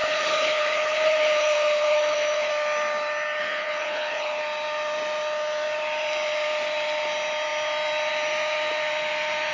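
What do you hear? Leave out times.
Small electric air pump running steadily to inflate a sleeping mat: a noisy motor hum that holds one pitch, over a rush of air.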